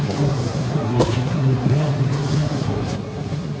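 Steady low drone of machinery on a yacht transporter ship under way, with a faint click about a second in.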